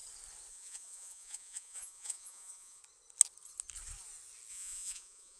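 Insects chirring steadily in a high, even tone. Scattered sharp clicks and a loud snap come near the middle, followed by about a second of hissing rustle.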